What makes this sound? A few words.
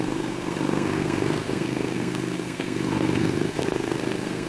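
cat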